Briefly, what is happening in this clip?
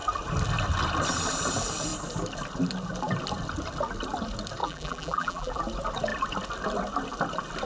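Underwater scuba diver's breathing.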